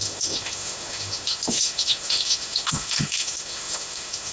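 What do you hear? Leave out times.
Beef burger patties sizzling in fat in a frying pan, a steady hiss with frequent crackles and pops. A low hum comes and goes a few times.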